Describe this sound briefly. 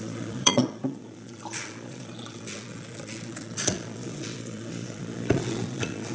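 Clinks and knocks of a glass French press and a ceramic cup on a wooden table as green tea is poured.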